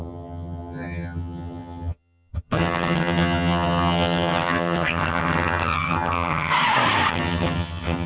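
A car engine running, then, after a half-second gap, a Mercedes sedan's engine revving hard with its tyres squealing as it slides out of control. Two sharp thuds near the end as it crashes into a roadside tree.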